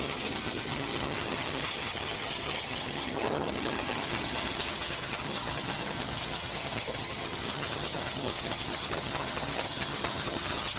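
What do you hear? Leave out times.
Freight train cars (autoracks and boxcars) rolling past close by: a steady, loud run of steel wheels on rail, with wheels clicking over the track throughout.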